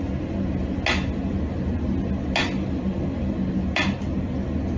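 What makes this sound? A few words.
metronome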